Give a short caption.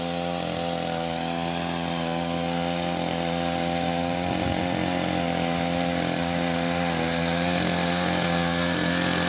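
Small engine of a walk-behind paddy power weeder running steadily at an even speed, growing gradually louder as the machine comes closer.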